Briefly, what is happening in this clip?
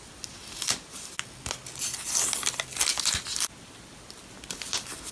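Glossy, tape-covered homemade paper stickers being peeled off their backing and pressed onto a notebook page: short bursts of crisp peeling and crinkling with small taps, in several clusters with quiet gaps between.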